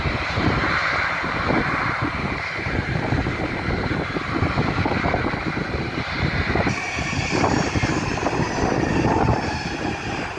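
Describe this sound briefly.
Boeing 737 airliner jet engines running at taxi power.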